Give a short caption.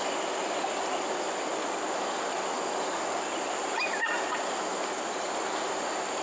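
Smooth-coated otters calling: short, scattered squeaky chirps, a few of them close together, over a steady high background hiss.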